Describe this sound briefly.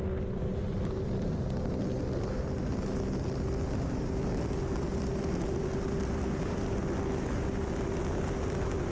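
Sea-Doo RXT-X personal watercraft running at speed.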